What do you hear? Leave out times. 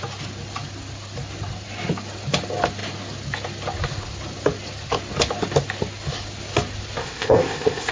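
Irregular clicks and light metallic knocks of hand tools and metal parts being handled on an air compressor, a few of them ringing briefly, over a low steady hum.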